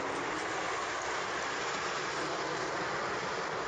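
Steady rushing noise at an even level, cutting off suddenly at the end.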